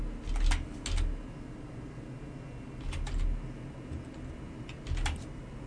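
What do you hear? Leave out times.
Keystrokes on a computer keyboard, typed in small irregular groups with pauses between them.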